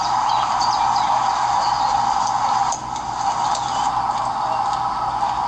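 Small birds chirping in short high calls over a steady background hiss. The level drops abruptly about three seconds in.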